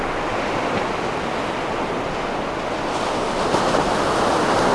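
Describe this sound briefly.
Ocean surf.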